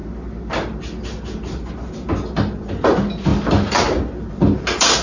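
Kitchen utensils tapping and clinking against a countertop and a stainless mixing bowl: an irregular string of short sharp knocks, sparse at first and closer together later, the loudest about four and a half seconds in.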